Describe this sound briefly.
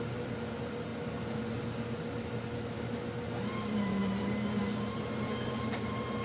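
A steady whirring hum with a few sharp clicks.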